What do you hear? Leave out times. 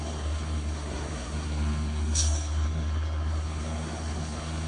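Low, steady engine rumble of heavy trucks approaching on the downhill bend.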